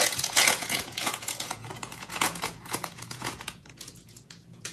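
Foil wrapper of a Donruss Optic basketball card pack crinkling as the cards are slid out, then a few lighter ticks of cards being handled near the end.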